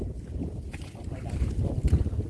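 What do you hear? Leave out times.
River water sloshing and churning around a wader's body and arms as he gropes by hand in the sandy riverbed, with wind rumbling on the microphone.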